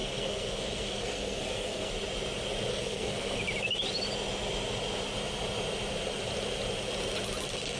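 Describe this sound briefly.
Lesser horseshoe bats' echolocation calls heard through a bat detector.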